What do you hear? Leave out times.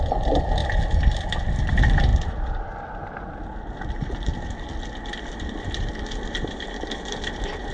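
Water heard underwater.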